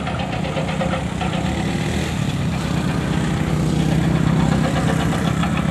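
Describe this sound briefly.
Motor vehicle engines running nearby, with vehicles passing by.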